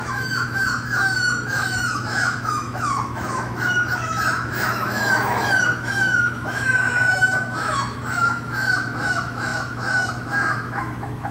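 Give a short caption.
Young lab-mix puppies whining and yelping during play, a long run of short, high-pitched cries, some overlapping, over a steady low hum.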